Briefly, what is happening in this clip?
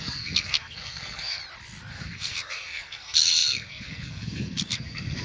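A nesting gull colony calling: a chorus of harsh, repeated squawks from many seagulls.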